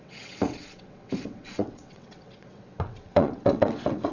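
Short hiss of an aerosol can of CSM-3 degreaser spraying onto a cotton pad, lasting about half a second. Near the end come a run of sharp knocks and clatter as the can is handled and set down on the table.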